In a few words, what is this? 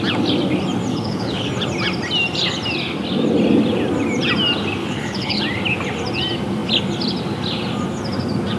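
birds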